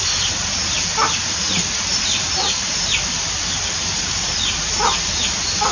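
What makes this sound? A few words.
birds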